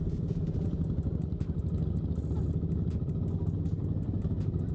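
Suzuki Raider motorcycle's single-cylinder engine running at low speed while ridden, with light rattling from the machine over rough, broken concrete.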